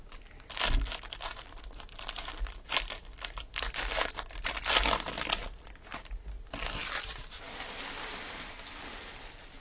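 A foil trading-card pack wrapper being torn open and crinkled by hand. There is a sharp burst of crinkling about a second in, then irregular crackling and tearing, and a softer steady rustle near the end.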